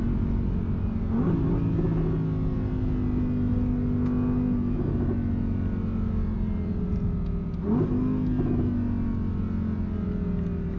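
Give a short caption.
Audi R8 V10 Plus's mid-mounted V10 engine pulling hard under acceleration. Its note rises and falls and jumps abruptly several times as gears change.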